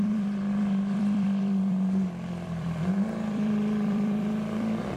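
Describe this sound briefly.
Diesel Chevrolet Silverado pickup engine running flat out at high revs while pulling a weight-transfer sled.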